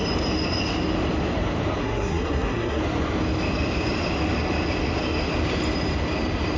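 Ambience of a large train station hall with trains at the platforms: a steady low rumble. A thin high-pitched squeal comes in briefly near the start and returns about halfway through.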